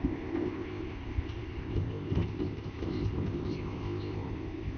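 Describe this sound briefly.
Diesel engines running steadily: a Massey Ferguson tractor pulling a trolley loaded with soil, and a Daewoo wheeled excavator working.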